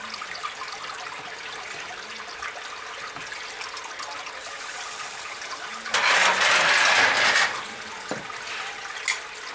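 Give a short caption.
Steady hissing of a gas-fired 800-degree top-heat grill (Beefmaker Pro) with steaks cooking under its burner.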